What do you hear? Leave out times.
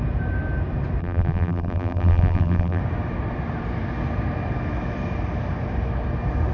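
Steady rumble of vehicle traffic, broken by several abrupt cuts.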